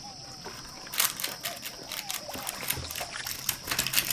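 Crisp, flaky baked crust of a spiral börek crackling as fingers press and break into it, with a run of quick crackles starting about a second in.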